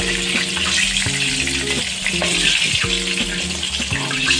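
Chicken pieces deep-frying in a wok of hot oil, a steady sizzle. A tune of held low notes that changes step by step plays underneath.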